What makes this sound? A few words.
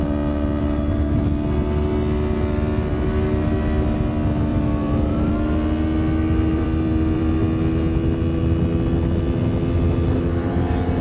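motorcycle engine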